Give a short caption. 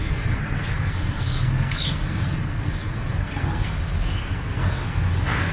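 Small birds chirping in short, scattered high calls, some falling in pitch, over a steady low background rumble.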